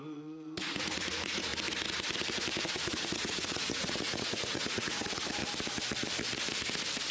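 Large firework battery going off: about half a second in it erupts into a loud, dense, unbroken volley of rapid shots and crackles, like machine-gun fire.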